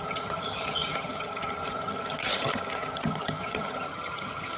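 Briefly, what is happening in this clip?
Footsteps on a forest floor of dry twigs and needles, with scattered sharp snaps and cracks of breaking sticks.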